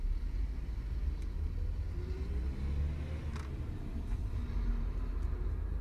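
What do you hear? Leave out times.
Steady low rumble of a taxi's engine and road noise, heard from inside the cabin.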